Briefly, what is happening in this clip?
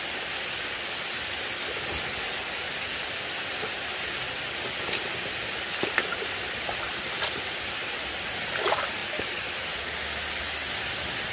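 Stream water trickling over rocks, with a steady high-pitched insect chorus.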